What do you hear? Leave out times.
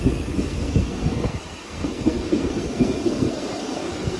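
Class 707 (Siemens Desiro City) electric multiple unit pulling out of a station.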